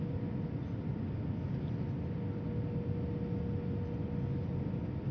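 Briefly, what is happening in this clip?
Airliner cabin noise during descent to landing: a steady roar of jet engines and airflow, with a constant hum riding on top.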